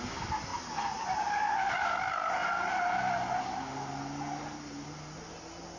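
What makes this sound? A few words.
car tires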